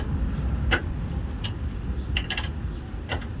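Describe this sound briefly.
Irregular metal clicks and clinks of a wrench on a fuel-line fitting as a new fuel filter is tightened in place, some coming in quick runs, over a low steady rumble.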